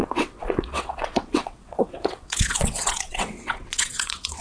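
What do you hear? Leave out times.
Close-miked chewing and biting of a blueberry tart: many small, irregular crunches of the crisp pastry shell mixed with soft wet mouth sounds, with fresh bites crackling louder now and then.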